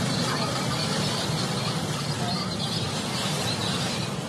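Steady rushing noise of a vehicle driving through heavy cyclone rain and wind: tyres on the flooded road, wind and rain.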